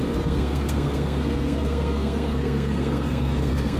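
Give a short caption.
New Holland T5060 tractor's diesel engine running at a steady working speed, heard from inside the cab, with an even hum.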